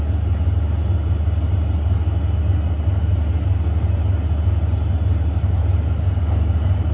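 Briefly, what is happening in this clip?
JR Freight DF200 diesel-electric locomotive's engine running with a loud, steady, deep rumble.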